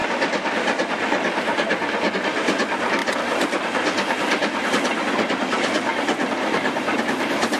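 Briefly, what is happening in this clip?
A steam locomotive working a loose-coupled freight of mineral wagons, its exhaust beats drawing steadily nearer.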